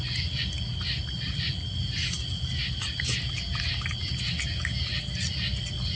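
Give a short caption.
Night insects chirping in a steady chorus of evenly repeated high pulses, with the soft chewing of a raccoon eating a piece of apple and a few sharp clicks.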